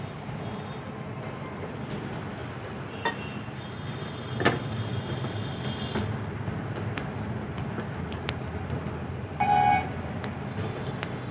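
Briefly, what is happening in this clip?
Milk and grated carrots simmering in a nonstick wok, a steady low noise, with about six sharp taps and clinks of a steel bowl and spatula against the pan.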